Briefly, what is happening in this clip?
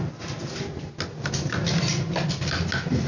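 A spoon stirring yogurt in a glass bowl, clinking irregularly against the glass.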